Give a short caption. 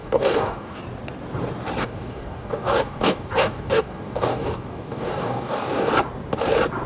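Palette knife scraping and spreading wet acrylic paint across a canvas pad, in a series of short, irregular strokes, some coming in quick runs.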